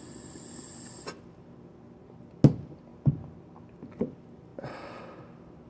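Steady hiss with faint crackle from a dab rig as a dab is drawn through it, stopping about one and a half seconds in. Then three knocks as the glass rig and dab tool are put down, the first the loudest, and a short breathy exhale of vapor near the end.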